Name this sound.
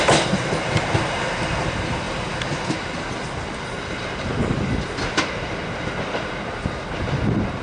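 electric train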